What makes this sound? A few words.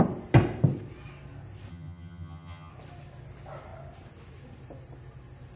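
cricket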